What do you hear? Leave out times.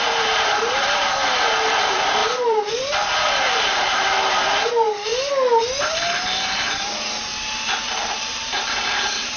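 Electric angle grinder cutting steel, its whine sagging and wavering as the disc bites.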